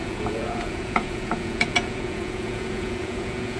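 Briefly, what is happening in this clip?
A wooden spatula stirring sliced beef in a wok, giving many short, irregular clicks and scrapes against the pan. Underneath, the beef sizzles in its own little juice over a steady hum.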